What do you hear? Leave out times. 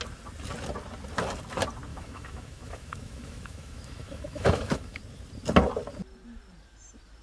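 Wood fire crackling and popping in an irregular run of sharp snaps.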